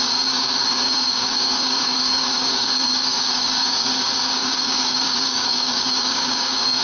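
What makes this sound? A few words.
drain cleaning machine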